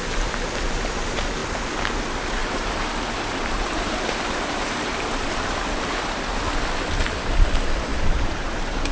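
Steady outdoor background noise with no single clear source, with a few faint clicks. A low rumble of wind buffeting the microphone builds in the last few seconds.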